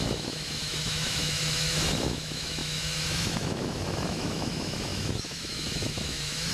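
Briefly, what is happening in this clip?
Xtreem Fly Eye quadcopter drone's motors and propellers whining in flight, heard from its onboard camera, with wind buffeting the microphone.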